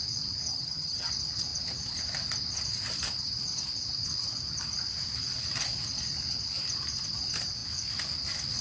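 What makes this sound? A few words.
insects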